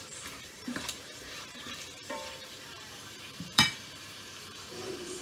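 A spatula stirring pieces of pork in a pot, with scattered knocks and clinks of utensils on pots and dishes and one sharp clink about four seconds in. A steady hum starts near the end.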